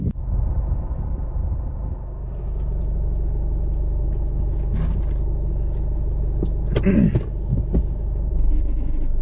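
Car engine and road noise heard from inside the cabin while driving: a steady low rumble with an engine hum.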